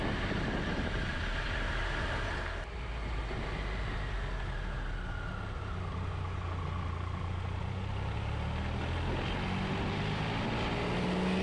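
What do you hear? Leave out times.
Triumph Tiger 1200's three-cylinder engine running steadily at low road speed, with a steady whine above the engine note.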